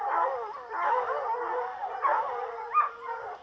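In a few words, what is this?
hounds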